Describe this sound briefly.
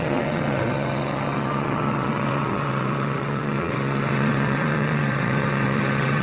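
Cub Cadet zero-turn riding mower running steadily under load, its engine and blades cutting tall grass.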